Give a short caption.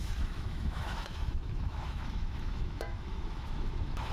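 Wind buffeting the microphone: a loud, uneven low rumble, with a few sharp clicks and knocks scattered through it.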